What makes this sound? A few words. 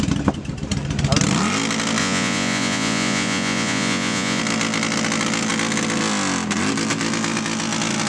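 motorcycle engine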